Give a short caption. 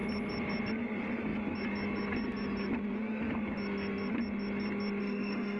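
Mini excavator's diesel engine running steadily at an even speed.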